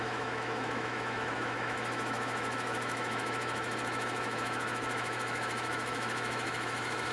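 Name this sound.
metal lathe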